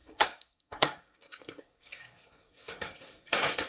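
Hands rummaging among small plastic items in a storage case: sharp clicks about half a second and a second in, then clattering rattles near the end.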